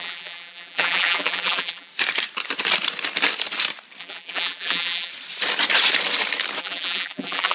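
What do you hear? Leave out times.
Plastic zip-lock bags full of Lego pieces crinkling and rustling as hands dig through a plastic storage tub, with scattered sharp clicks and knocks.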